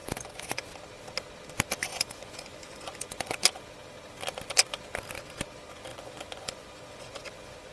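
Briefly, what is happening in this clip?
Irregular metallic clicks and clinks as the steel chuck parts of a Skil 731 rotary hammer and a drill bit's shank are handled and fitted together by hand.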